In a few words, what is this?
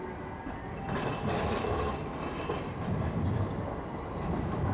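tram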